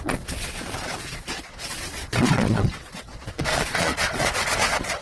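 Straightedge scraping and rasping over damp sand-cement floor screed in short strokes, with a louder thump about two seconds in.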